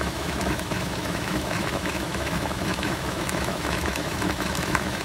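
Water boiling in a lidded steamer pot beneath steaming flounder: a steady bubbling crackle full of small pops, which drops away at the very end.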